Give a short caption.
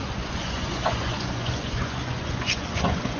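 Steady trickle of water spilling over a garden pond's small waterfall.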